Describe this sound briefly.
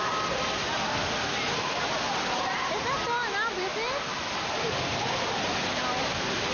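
Steady rush of spraying and pouring water from an indoor water park's play structure.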